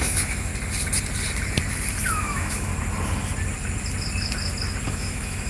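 Outdoor forest ambience: a steady high insect chirring over a low rumble, with a few light clicks and one short falling call about two seconds in.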